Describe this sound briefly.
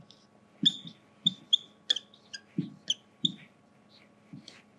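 Dry-erase marker writing on a whiteboard: a string of short taps and squeaks as strokes and symbols are drawn.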